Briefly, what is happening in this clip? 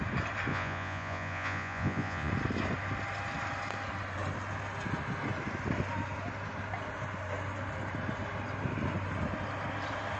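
Diesel tractor engine running steadily under load while it pulls a large square baler that is baling hay, with the baler's machinery working over it. The sound grows gradually louder as the rig comes closer.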